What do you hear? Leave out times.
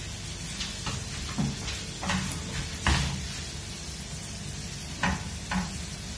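Butter with onions and garlic sizzling gently in a stainless steel frying pan, with scattered small knocks and clicks of the pan and utensils.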